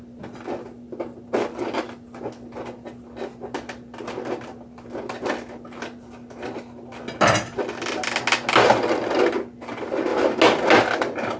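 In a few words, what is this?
plastic packaging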